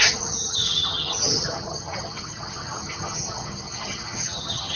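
Steady high-pitched droning of insects in the grass, with a brief sharp sound just after the start and another near the end.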